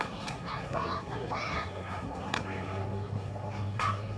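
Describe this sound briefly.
Several people calling and chattering across an open softball field, with a few sharp knocks in between.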